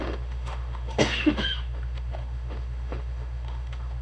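A person coughs twice in quick succession about a second in, over faint crunching of chicharon (fried pork rinds) being chewed. A steady low hum runs underneath.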